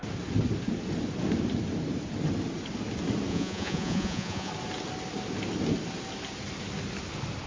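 A rainstorm-like hiss with a deep, continuous rumble like thunder, cutting in suddenly just after the start and running steadily.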